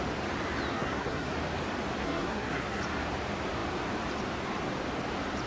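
Floodwater of the River Culm rushing, a steady even noise with no breaks.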